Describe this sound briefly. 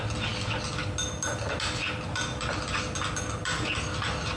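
Chopsticks stirring gelatin soaking in water in a small ceramic bowl, with many light, irregular clicks and scrapes against the bowl. A faint steady hum runs underneath.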